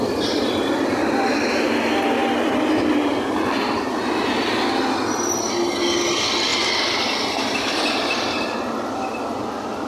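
Road traffic on a busy avenue: a steady noise of passing cars and buses, with high squeals on and off, loudest a little past the middle.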